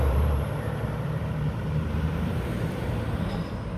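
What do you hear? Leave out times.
Mack front-loader garbage truck's diesel engine running as the truck passes close by and pulls away.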